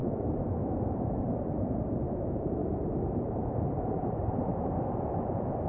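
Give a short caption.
Snowstorm wind blowing steadily, a low, even rushing noise with little high hiss and no gusts or breaks.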